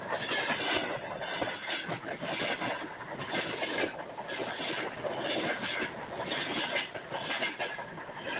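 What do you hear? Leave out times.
Freight train wagons rolling directly over a microphone lying between the rails.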